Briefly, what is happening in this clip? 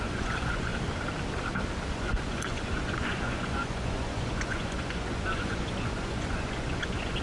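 Canoe paddling muffled by a waterproof camera housing: a low rumble with a few sharp knocks of the paddle against the metal canoe, and a faint, broken high-pitched sound running through it.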